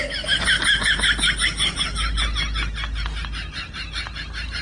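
Rapid, even run of short animal chirps that slowly fade toward the end, over a low steady hum.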